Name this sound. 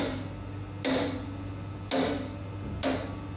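printer roller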